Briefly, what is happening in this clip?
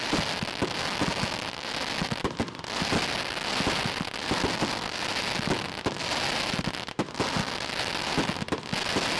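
Rubro Transbomber 144's (RVW 561) 144-shot fireworks cake firing in rapid succession: launches and star bursts overlap into a dense, continuous crackle with hardly a break.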